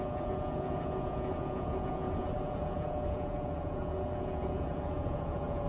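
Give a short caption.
A 2004 New Flyer D40LF transit bus under way, heard from inside the cabin. Its Cummins ISL diesel engine gives a steady low rumble.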